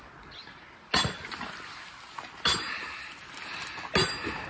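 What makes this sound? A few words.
mattock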